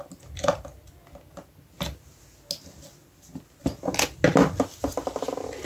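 Small screwdriver and plastic speaker casing clicking and tapping as the screws of a mini wireless speaker's cap are tightened, with a louder cluster of clicks and a quick run of ticks about three and a half seconds in as the speaker is lifted and turned over.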